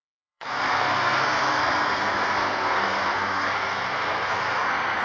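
Steady, even rush of motorway traffic, cutting in abruptly just under half a second in.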